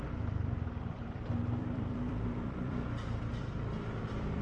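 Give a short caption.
Motor scooter engine running steadily during a ride, with road noise.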